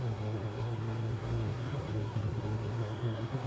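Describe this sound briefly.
Police helicopter running on the ground before lift-off: a steady low rotor and engine drone with a thin, steady high turbine whine over it.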